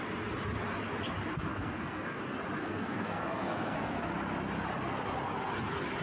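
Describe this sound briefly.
Steady traffic noise from nearby roads.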